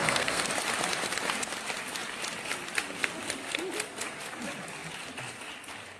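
Theatre audience applauding, loud at first and dying away steadily.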